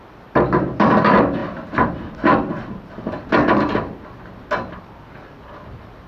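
A long sheet-steel repair strip knocking and clattering against a van's rusty roof edge as it is handled and laid in place: about eight sharp knocks with a short metallic ring, spread over four seconds.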